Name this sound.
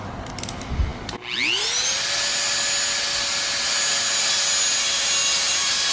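rotary tool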